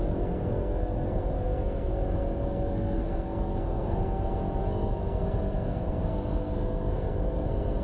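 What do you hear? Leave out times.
A turbocharged four-cylinder hot-hatch engine under full-throttle acceleration from about 40 to over 230 km/h. Its pitch climbs steadily.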